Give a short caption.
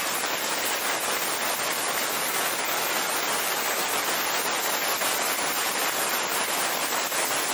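Steady hiss of Han's Laser fiber laser cutters cutting thin stainless steel sheet, the cutting heads' gas jet and spark spray running without a break.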